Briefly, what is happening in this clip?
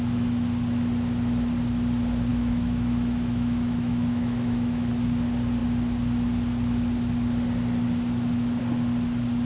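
A steady, faint hum: one even, unchanging tone with weaker lower hum beneath it.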